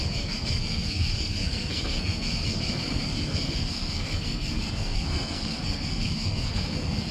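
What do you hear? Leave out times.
Wind buffeting the microphone as a steady low rumble, with a steady high hiss over it.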